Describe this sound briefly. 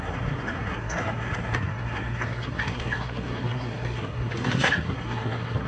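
Utility boom truck driving along a road, heard from its open cargo bed: a steady engine and road drone, with loaded gear and aluminium ladders rattling and knocking throughout.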